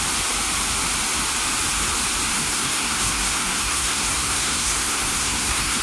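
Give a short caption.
Water spilling over stepped rock ledges of a small cascade waterfall into a pond: a steady, even rushing.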